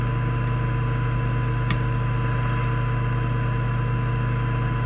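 Steady low hum with a faint, steady 1 kHz tone and hiss from an FM CB receiver picking up a weak 1 kHz-modulated test signal during receiver alignment. There is a tiny click about two seconds in.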